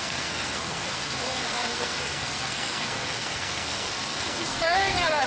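Steady rushing outdoor noise, with faint distant voices about one and a half seconds in and a person's voice starting near the end.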